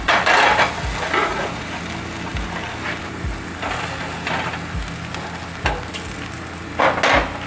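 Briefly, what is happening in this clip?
Sliced mushrooms sizzling in a nonstick frying pan.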